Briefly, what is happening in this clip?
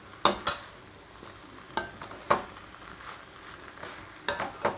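Cut parotta pieces being stirred into onion-tomato masala frying in a pan: a steady low sizzle.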